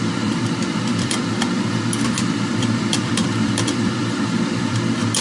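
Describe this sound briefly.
A spatula clicking and tapping against a non-stick frying pan while an omelette is shaped: light, irregular clicks over a steady low hum.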